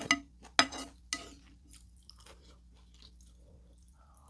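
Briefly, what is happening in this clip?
Close-miked eating: wet chewing with crisp crunches and mouth clicks as rice soaked in ramen broth is eaten from a spoon.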